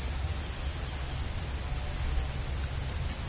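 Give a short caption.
Steady, high-pitched chorus of insects: several constant shrill drones layered on top of each other, unbroken throughout.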